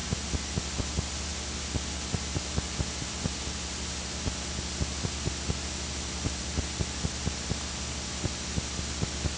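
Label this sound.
electrical hum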